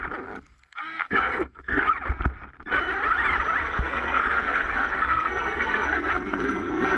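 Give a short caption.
HPI Savage Flux RC truck's brushless electric motor and geartrain whining as it drives through a shallow rocky creek, with water splashing and the chassis knocking over stones. The whine stops and restarts abruptly several times.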